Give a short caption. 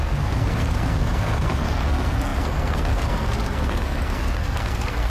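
Steady low outdoor rumble with a faint hiss over it, the ambience of a wind-exposed scrapyard.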